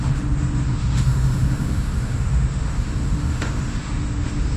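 Outdoor ambience: a steady low rumble with insects buzzing faintly, and a thin high hiss that comes in about a second in.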